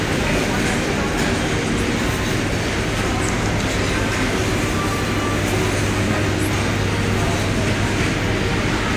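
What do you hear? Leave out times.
Supermarket ambience: a steady low hum under faint, indistinct voices of other shoppers, with a few light clicks.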